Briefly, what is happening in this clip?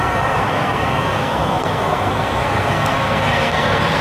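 Electric ducted fan of an Alpha MiG-15 model jet, driven by a stock 4900 kV motor, whining in flight.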